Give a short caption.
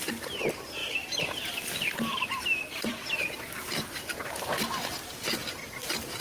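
An iron digging bar struck repeatedly into stony soil.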